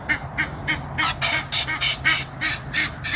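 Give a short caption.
Egyptian geese calling.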